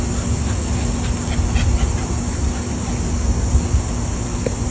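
Steady outdoor insect chorus, a continuous high-pitched buzz of crickets.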